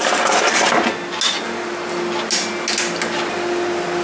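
Metal clinks and knocks as a stainless steel bar is shifted by hand against the jaws of a lathe's three-jaw chuck while it is being centred. There is a quick cluster in the first second, then single sharp clicks every second or so.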